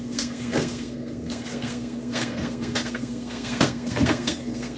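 Kitchen refrigerator door pulled open, with a couple of soft knocks about four seconds in, over a steady low hum.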